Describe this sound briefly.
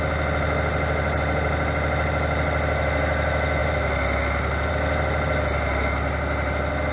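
Fiatagri 100-90 tractor's diesel engine running steadily under a loaded front loader, with a steady whine over the engine note.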